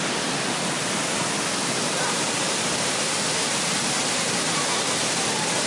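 Steady, even rush of falling water from a waterfall, a dense hiss spread across all pitches without a break.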